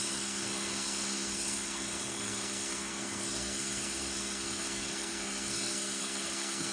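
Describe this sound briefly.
Pressure washer running steadily: an even motor hum under the hiss of the water jet spraying onto concrete.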